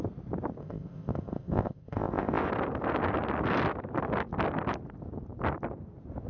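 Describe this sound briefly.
Wind buffeting the microphone in uneven gusts.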